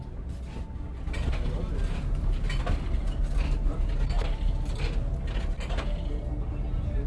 atmo in einem spielsalon, mittags
project: :resonanzen - neanderland soundmap nrw: social ambiences/ listen to the people - in & outdoor nearfield recordings